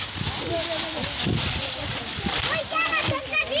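Children's voices calling and chattering, over the crackling rustle of dry sugarcane leaves being gathered up by hand. The voices are loudest in the second half.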